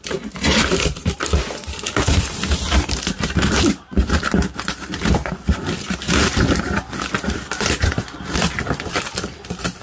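Brown plastic packing tape being peeled off a cardboard box, in a run of irregular rips and crackles as it pulls away from the cardboard.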